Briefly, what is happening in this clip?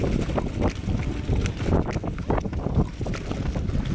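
Wind buffeting the bike-mounted camera's microphone and mountain bike tyres rumbling over a rough dirt trail, with frequent knocks and rattles from the bike on the bumps.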